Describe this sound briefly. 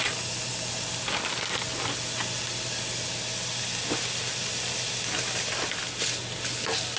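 Meat, daikon and carrot sizzling as they are stir-fried in a white pot, with a wooden spatula scraping and clicking against the pot.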